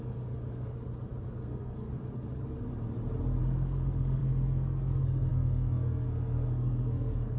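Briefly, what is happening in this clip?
Tractor-trailer's diesel engine rumbling steadily, heard from inside the cab as the truck moves slowly across a yard.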